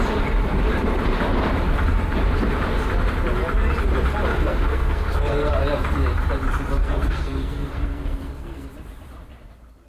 Railway station, Kraków, Poland - (122 BI) Distored announcements
Binaural recording of a distorted announcement and a passing train made from a platform perspective.
Recorded with Soundman OKM on Sony PCM D100